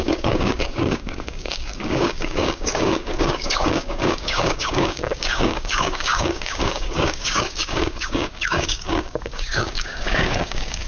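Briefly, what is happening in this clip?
Close-miked crunching of a frozen ice block being bitten and chewed in big bites: a continuous run of sharp cracks and crackles as the ice breaks between the teeth.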